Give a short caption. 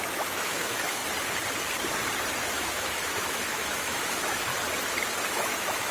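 Rushing river rapids, a steady hiss of fast-flowing water over rocks.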